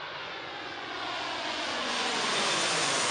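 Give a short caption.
Avro RJ100 four-engine jet airliner passing low overhead on landing approach: its Honeywell LF507 turbofans make a loud jet roar that grows louder as it comes over, with a sweeping phasing whoosh.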